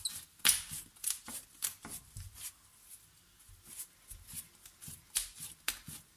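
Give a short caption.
Hands rolling and pressing soft bread dough on a floured granite countertop: soft rubbing, light pats and small taps.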